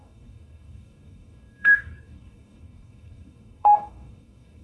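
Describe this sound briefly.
Mini Guardian medical alert pendant beeping through its speaker.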